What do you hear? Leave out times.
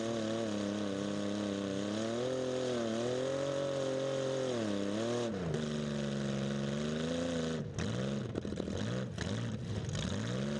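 Demolition derby car's engine running loud and close, revving up and falling back again and again as the throttle is worked.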